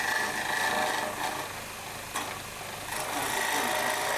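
Homemade wood lathe running with a steady whine while a hand-held turning tool scrapes the spinning softwood disc. The cutting eases for about a second near the middle, with a single sharp tick.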